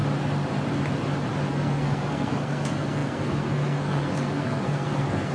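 Steady hum and whir of a running computer's cooling, with a constant low tone under an even hiss. A few faint clicks come through about half a second in and again around the middle.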